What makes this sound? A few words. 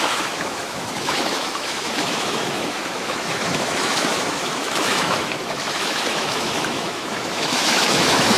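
waves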